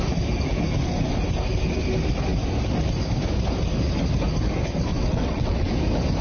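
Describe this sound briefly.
Vande Bharat Express electric trainset passing at close range, its wheels and bogies rumbling loudly on the track with a thin steady high whine above the noise.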